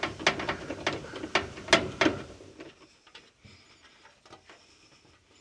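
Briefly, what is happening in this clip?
Clicks and light metallic rattles as a sheet-metal dryer lint trap duct is fitted into place and its bolt-head screws are started with a nut driver.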